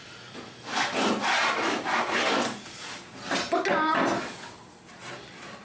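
Rubbing and scraping on a plywood board as a long steel straightedge is slid into place and worked along it, with a sharper, louder scrape about four seconds in.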